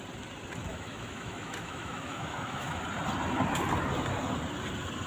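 A car passing close by: a steady road noise that swells to a peak about three seconds in and then eases off.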